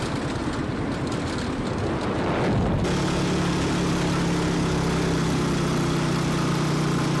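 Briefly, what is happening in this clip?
Motorcycle engine of a passenger tricycle running steadily on the move, heard from the sidecar with road and wind noise.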